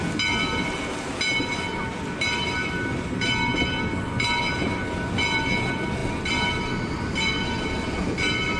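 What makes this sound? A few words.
locomotive bell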